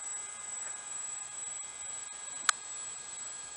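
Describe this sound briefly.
Three brushless E-flite 10-size electric motors and propellers of a radio-controlled Junkers tri-motor model whining as it taxis.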